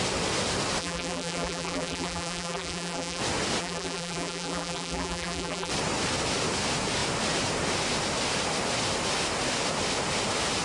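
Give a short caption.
Muddy, debris-laden flash-flood torrent rushing down a steep rocky slope after a cloudburst: a loud, steady rushing of water that does not let up.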